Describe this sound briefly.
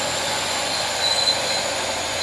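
Heavy truck running and drawing nearer, its engine and tyre noise building steadily louder.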